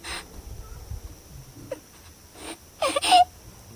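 A person's short, breathy gasps and whimpers, a few soft ones followed by two louder ones close together about three seconds in.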